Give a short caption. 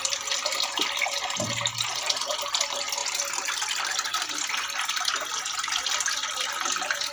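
Water trickling and splashing steadily down the tiers of a small homemade cement tabletop waterfall fountain, circulated by a small submersible pump.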